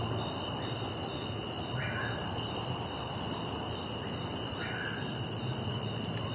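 Outdoor nature ambience: insects calling steadily at several high pitches, with a short call repeating about every three seconds.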